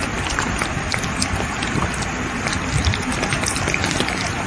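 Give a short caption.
Kitten lapping melted chocolate ice cream from a bowl: many small wet licking clicks over a steady background hiss.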